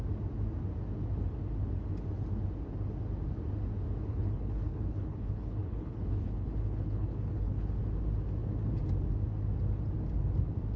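Steady low rumble of a car's engine and tyres heard from inside the cabin while driving on the road.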